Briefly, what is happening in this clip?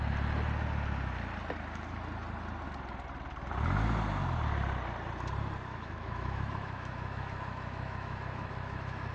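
Off-road 4x4's engine running as it tries to drive out of a mud bog, its front tyres spinning in the mud.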